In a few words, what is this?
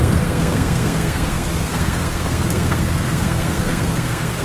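rain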